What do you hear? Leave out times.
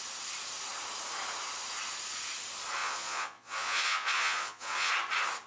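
Airbrush spraying paint.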